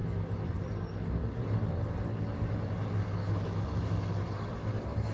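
SANY hydraulic crawler excavator's diesel engine running steadily under load as the machine slews and works its arm, with a short rush of noise near the end as the bucket goes into the dirt.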